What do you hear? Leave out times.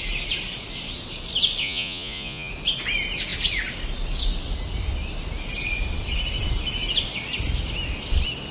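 Many birds chirping and singing together, a steady tangle of quick, high-pitched overlapping calls.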